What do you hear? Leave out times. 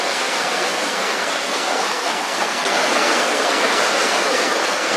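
Water of a rocky forest stream rushing over rocks and small cascades, a steady noise.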